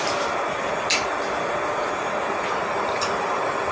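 Two light clicks about a second apart, with a fainter one later, over faint steady room noise, from handling a fork and plate of spaghetti.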